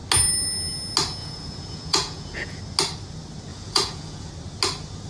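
Sharp ticks at an even pace, a little over one a second, six in all; the first is followed by a bell-like ring that fades over about two seconds.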